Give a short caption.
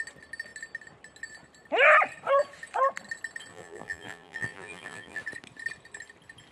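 Beagle hounds baying: two bursts of three short yelping cries each, every cry dropping in pitch. The hounds are giving tongue while working a hare's scent.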